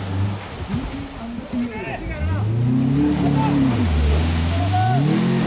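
Small 4x4 SUV's engine revving hard in two rising-and-falling swells as it powers through and climbs out of a mud pit, with people's voices in the background.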